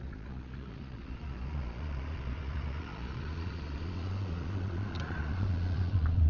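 City street traffic: a motor vehicle's low rumble and tyre hiss, swelling over several seconds as it passes, then a louder low rumble near the end.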